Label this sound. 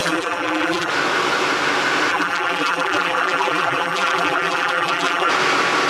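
truck engine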